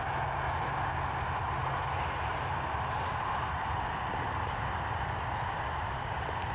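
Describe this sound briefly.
Evening insect chorus of crickets chirping: a high call in rapid, even pulses runs throughout.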